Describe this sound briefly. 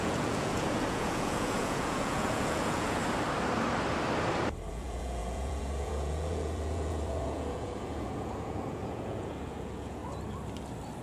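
Steady road traffic noise from passing vehicles.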